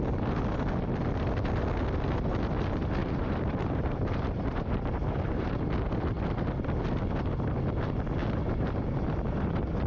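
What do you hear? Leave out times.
Wind buffeting the microphone on a moving Royal Enfield Meteor 350, with the bike's single-cylinder engine running beneath it. The sound holds steady with no gear changes or revs standing out.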